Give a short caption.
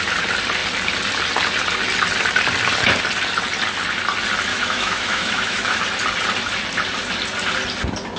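Fish pieces frying in hot oil in a frying pan: a steady, loud sizzle with crackling, and a few sharp taps of a slotted metal spoon against the pan.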